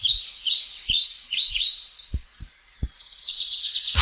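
Songbird chirping, faint: short, high chirps that fall in pitch, repeating about twice a second.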